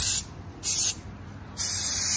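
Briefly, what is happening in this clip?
Aerosol can of primer spray paint.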